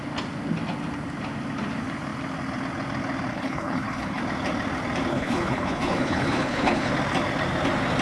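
Diesel engine of a Mitsubishi Fuso heavy tractor unit running as it hauls a loaded low-bed semi-trailer slowly past, growing steadily louder as it approaches.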